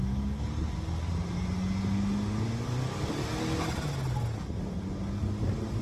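Turbocharged air-cooled VW engine of a dune buggy, heard from the open cockpit while driving on its new standalone fuel injection. The engine note climbs under acceleration, dips about two seconds in, climbs again, then falls off about three and a half seconds in.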